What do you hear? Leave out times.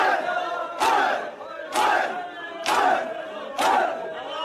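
Crowd of men performing matam, the Shia mourning chest-beat.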